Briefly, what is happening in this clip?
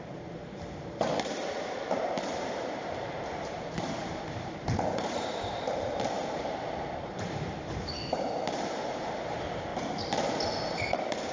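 Racketball rally on a squash court: the ball smacking off racquets and the court walls again and again at irregular intervals, with short squeaks of shoes on the wooden floor, echoing in the enclosed court.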